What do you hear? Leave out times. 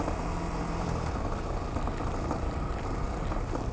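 Suzuki Gixxer's single-cylinder motorcycle engine running under way, mixed with heavy wind and road noise on the rider's microphone.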